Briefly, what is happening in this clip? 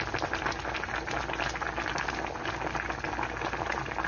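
Shrimp and vegetable soup boiling hard in a pot: a steady bubbling with many small pops and crackles.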